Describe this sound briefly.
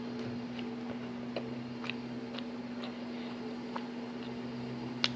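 A person chewing fishballs close to the microphone.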